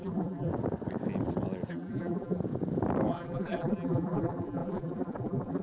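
An indistinct voice talking, with steady rustling noise on the microphone as the phone is carried and handled.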